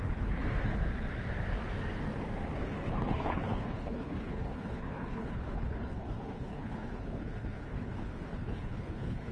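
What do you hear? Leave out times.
Steady low rumble of a car driving on city roads.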